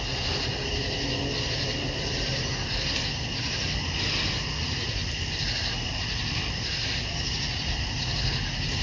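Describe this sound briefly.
A chorus of night insects chirping.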